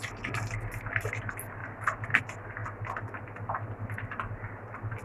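Beaten eggs frying in hot oil and butter in a frying pan: faint, irregular crackling and spitting, over a low steady hum.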